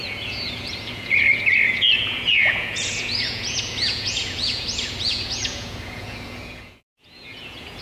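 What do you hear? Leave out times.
Small birds chirping and twittering in quick flurries of high, short notes over a faint steady hum.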